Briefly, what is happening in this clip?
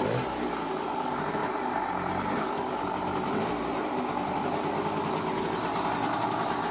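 Suzuki B100's single-cylinder two-stroke engine running at idle, with several brief blips of the throttle that raise and drop the revs.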